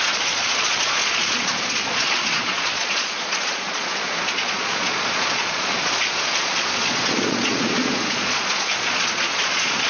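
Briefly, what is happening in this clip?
Heavy rain pouring in a violent windstorm: a loud, steady, dense hiss.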